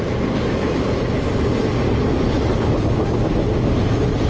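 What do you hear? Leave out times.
Canadian Pacific freight train passing.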